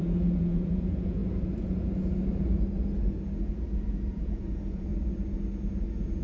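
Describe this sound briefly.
Boeing 737-800's CFM56-7B jet engines heard inside the cabin, spooling up to takeoff thrust.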